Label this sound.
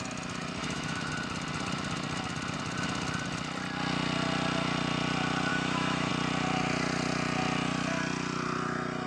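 sprayer engine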